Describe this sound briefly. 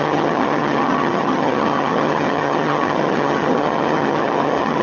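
Steady running noise of a train heard from inside the carriage: a continuous rumble of wheels on the rails.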